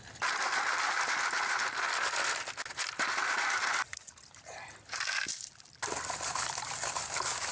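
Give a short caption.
Stream water splashing and sloshing as loose gravel and leaves are scooped from a shallow runoff stream into a gold pan and the pan is dipped in the water.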